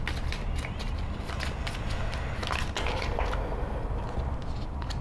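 Oracle cards being shuffled and handled, a scatter of soft card flicks and slides over a low steady hum.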